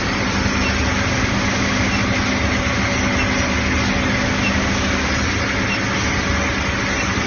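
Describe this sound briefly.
Platinum induction melting furnace running through a melt: a steady hiss with a constant low hum.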